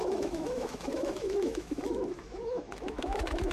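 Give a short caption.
A flock of feral pigeons cooing, many overlapping coos at once.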